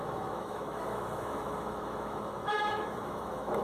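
Steady background noise with one short pitched toot about two-thirds of the way through.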